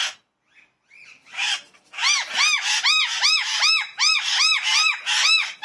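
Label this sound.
bird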